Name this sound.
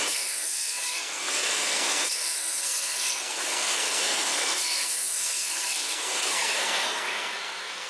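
circular saw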